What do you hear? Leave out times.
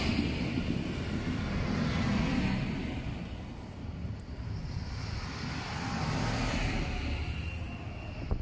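A line of large farm tractors driving past one after another, their diesel engines swelling and fading as each goes by. The recording is sped up to double speed.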